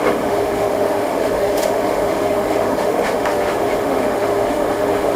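A few faint, light clicks of a screwdriver and a screw as the ISA expansion card's bracket is fastened into the computer case, over a steady hum.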